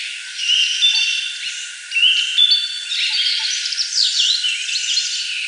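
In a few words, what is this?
songbird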